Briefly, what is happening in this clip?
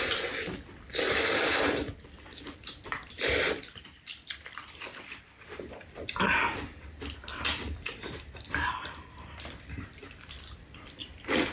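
Two people slurping noodle soup and chewing, with small clicks of chopsticks on the bowls.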